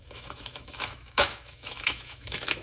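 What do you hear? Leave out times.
Paper or plastic packaging being crinkled and torn open by hand, rustling with scattered clicks, and a few low thumps of things being handled.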